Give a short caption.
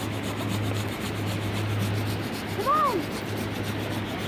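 Hand saw cutting through the trunk of a small conifer, a steady, fairly quiet rasping of repeated strokes.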